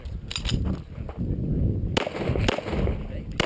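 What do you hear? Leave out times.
9mm EAA/Tanfoglio Witness Match pistol firing six shots as three quick pairs.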